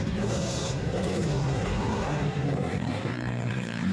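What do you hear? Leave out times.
Motocross bike engines racing past close by, revving up and down through the gears as the riders work the corners.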